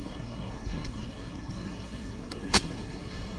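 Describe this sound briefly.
Steady wind noise on the microphone outdoors, with a few sharp clicks.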